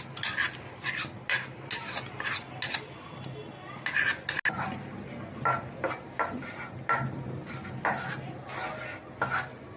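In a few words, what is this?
spoon and pan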